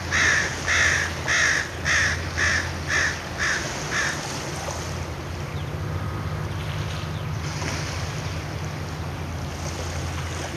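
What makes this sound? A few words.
bird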